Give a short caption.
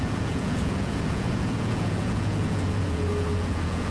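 Cummins ISC straight-six diesel of a 2002 Blue Bird CS transit bus, heard from inside the passenger cabin while the bus is driving. The engine note climbs, holds and drops several times as the bus accelerates and its Allison B400R automatic changes gear.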